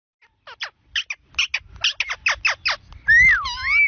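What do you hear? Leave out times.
Indian ringneck parakeet calling.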